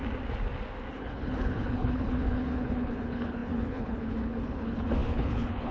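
Wind buffeting the microphone while riding an electric unicycle at up to about 25 km/h, with a steady low hum, most likely the wheel's hub motor, coming in about one and a half seconds in.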